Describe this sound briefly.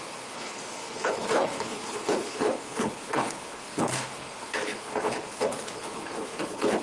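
Irregular light clicks and taps from a screwdriver working small screws out of a rack mixer's sheet-metal top cover, with the loose screws set down on a wooden bench.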